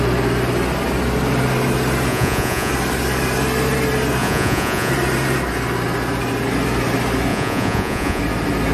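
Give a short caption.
McCormick C100 Max tractor engine running steadily under load while pulling a five-furrow reversible plough through the soil, heard from inside the cab.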